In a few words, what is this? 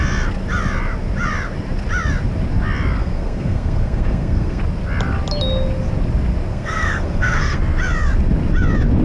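crow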